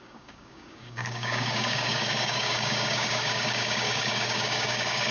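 Singer Model 237 sewing machine starting up about half a second in and then running steadily, with a constant motor hum, as it sews a straight stitch through muslin layered with doubled fleece.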